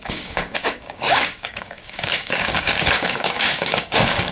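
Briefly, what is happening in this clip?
Plastic pouch being handled.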